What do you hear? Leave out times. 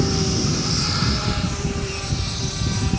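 Pusher-propeller motor of an RC foam MiG-29 model jet whining in flight, its pitch rising and falling as the throttle changes through the manoeuvres, over a low rumble.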